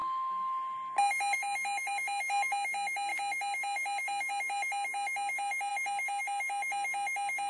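Midland NOAA weather radio going off for a severe thunderstorm warning: the steady single-pitch NOAA Weather Radio warning tone for about the first second, then the radio's own shrill, rapidly pulsing alert alarm.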